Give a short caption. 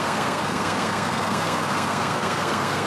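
Electric fan running steadily: an even, unchanging whoosh of moving air with a faint low hum underneath.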